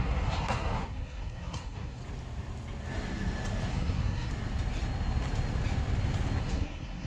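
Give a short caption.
Parotta dough being worked by hand on a greased counter.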